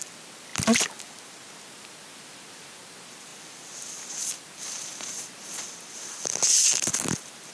Mollerup skov, Risskov, Danmark - Under water recording of lake in Mollerup Forrest
Drips and splashes from the microphone landing in the water of a small lake. Also contains sounds from the microphone touching the stone and plants on the bottom of the lake.
Recorded using a Hydrophone for under water recordings.